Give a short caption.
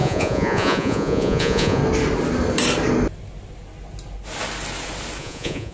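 Slotted metal spoon stirring and scraping cooked rice in a metal pot, with clinks of spoon on pot.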